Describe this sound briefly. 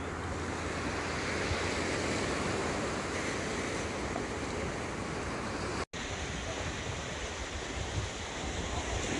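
Small waves breaking and washing up on a sandy beach, a steady surf wash, with wind buffeting the microphone.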